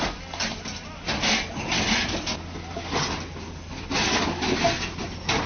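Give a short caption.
Track relaying machine working: a steady low engine drone under repeated, irregular metallic clanks and knocks as concrete sleepers are moved along its conveyor.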